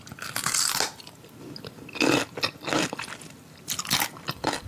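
A person chewing food close to the microphone: a string of irregular crisp crunches with short gaps between bites.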